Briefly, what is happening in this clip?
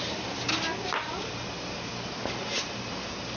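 Dough being worked by hand on a wooden table: scattered sharp knocks and taps as the dough and a plastic scraper meet the wood, over a steady low hum.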